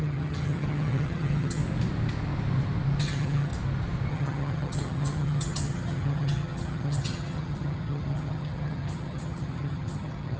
義仁社區公園, Taishan Dist. - In community park
In community park, A group of people playing chess, traffic sound
Zoom H4n + Rode NT4
Taishan District, New Taipei City, Taiwan, 8 July 2012